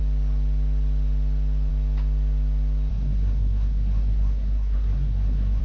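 Steady mains hum: a deep electrical drone with a ladder of higher tones above it, unchanging in level and pitch.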